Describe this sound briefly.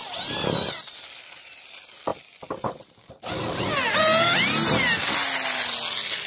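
A corded electric drill runs in short revving bursts, boring into a wooden board.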